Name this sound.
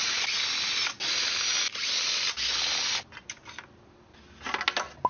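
power ratchet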